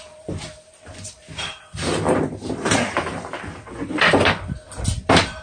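Plugs and leads being handled and plugged into a portable lithium battery power unit: a scatter of clicks and knocks, the sharpest about four and five seconds in, over a faint steady hum.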